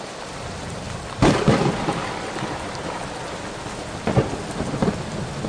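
Heavy rain falling steadily, with two loud rumbles of thunder: one about a second in and another about four seconds in.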